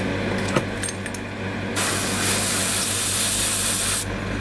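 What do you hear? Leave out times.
Airbrush spraying paint in short bursts over a line on a soft-vinyl figure's leg that still shows.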